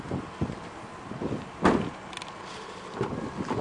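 Wind on the microphone with a few soft thumps, and one sharper knock about two seconds in.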